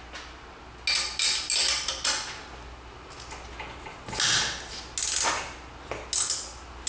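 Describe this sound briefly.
Hand ratchet wrench clicking in short strokes as exhaust manifold nuts are worked loose by hand.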